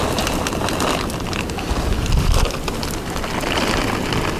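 Dry cat food shaken out of a plastic bag and scattered, the kibble pattering down as a crackly run of small clicks. A low thump about two and a half seconds in.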